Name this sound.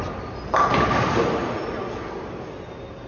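bowling pins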